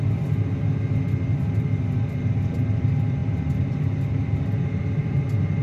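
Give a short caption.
Claas Axion 850 tractor's six-cylinder diesel engine running at a steady, even pitch under load, pulling a reversible plough through the soil.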